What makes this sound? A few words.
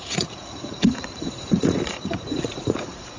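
hand tool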